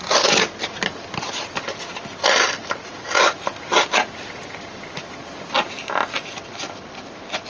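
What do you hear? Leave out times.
Cardboard being torn and peeled apart by hand in a series of short, irregular rips with pauses between them, to give the pieces torn, distressed edges.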